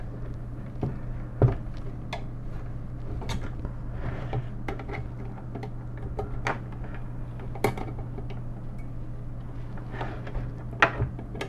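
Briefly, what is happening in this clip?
Irregular metallic clicks and knocks as the sheet-metal case of an AT computer power supply is handled and its stuck circuit board is worked loose, over a steady low hum.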